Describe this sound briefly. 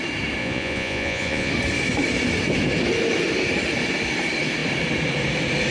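Class 390 Pendolino electric train pulling out and accelerating away.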